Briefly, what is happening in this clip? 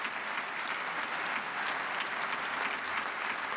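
Theatre audience applauding.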